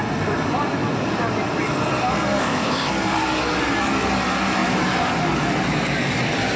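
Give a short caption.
A field of 358 Modified dirt-track race cars, small-block V8s, running laps together in a continuous loud engine noise whose pitch rises and falls as the cars accelerate off the turns and pass.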